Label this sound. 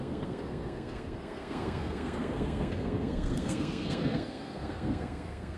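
ocean waves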